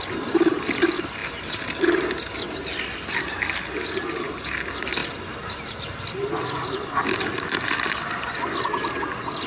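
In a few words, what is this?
animals chewing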